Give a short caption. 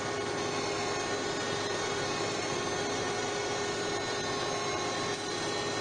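Bed truck's engine running with its winch engaged, a steady mechanical whine.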